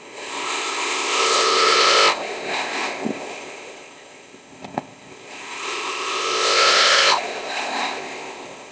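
Nissan Patrol TB48's 4.8-litre straight-six petrol engine revving hard twice as the four-wheel drive pushes through deep snow. Each time the revs climb for about two seconds, hold, then drop off suddenly as the throttle is released, with a hiss rising alongside. A single sharp click sounds between the two.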